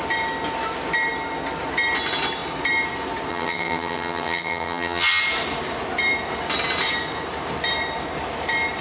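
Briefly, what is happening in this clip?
Kansas City Southern diesel locomotives running past close by, pulling a double-stack container train.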